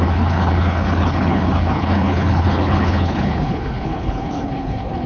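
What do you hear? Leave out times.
Diesel railcar heard from inside the carriage, running with a steady high tone.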